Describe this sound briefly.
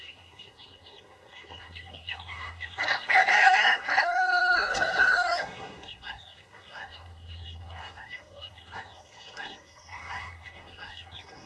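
Chickens clucking and calling in a farmyard.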